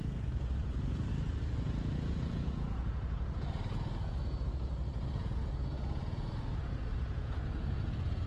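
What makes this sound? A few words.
motorcycle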